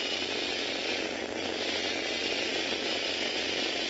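Motorised Lego Technic vehicle driving along, its plastic gears and drivetrain whirring steadily with a rapid ratchet-like chatter; the whir eases briefly about one and a half seconds in.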